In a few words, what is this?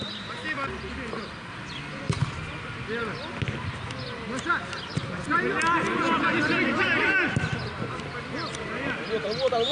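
whistle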